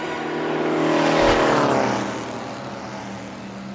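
A race car passing by at speed: its engine note builds to its loudest about one and a half seconds in, then drops in pitch and fades as it goes away.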